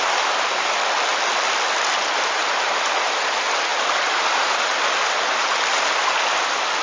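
Rushing whitewater of river rapids: a steady, even hiss of fast water.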